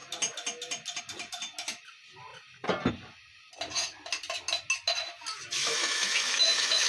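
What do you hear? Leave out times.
Metal utensils clink and knock against a pot.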